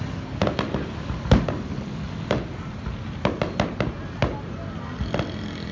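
Aerial fireworks shells bursting in a string of sharp bangs, the loudest about one and a half seconds in and a quick cluster of several bangs near the middle, over a steady low rumble of crowd and street noise.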